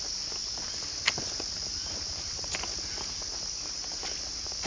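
Insects buzzing in a steady, high-pitched chorus, with footsteps on a dirt trail and scattered sharp clicks, the loudest about a second in.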